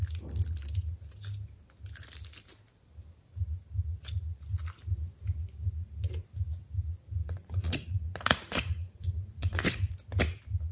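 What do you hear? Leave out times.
Hands squeezing and kneading foam slime, giving many irregular crunchy pops and squishes over a low handling rumble.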